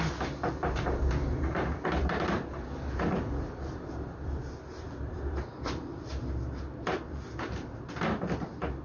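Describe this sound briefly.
Handling and movement noise: irregular knocks and clicks with some rustling.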